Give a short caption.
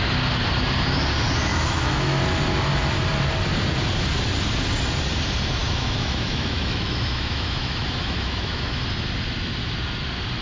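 Twin-turbocharged Ford 302 V8 jet boat running hard at speed, with a high whine that rises, holds and slowly falls.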